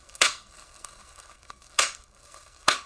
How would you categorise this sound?
Sound effects > Objects / House appliances